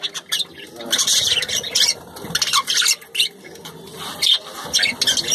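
A flock of budgerigars chattering: many quick, high-pitched chirps and squawks in an irregular stream, with one louder call about four and a half seconds in.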